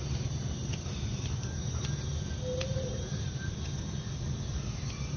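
Steady outdoor background: an even high drone like insects over a low rumble, with scattered light clicks.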